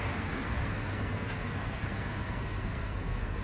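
Chevrolet Camaro's 3.6-litre V6 running at low speed as the car drives slowly up, a steady low engine sound.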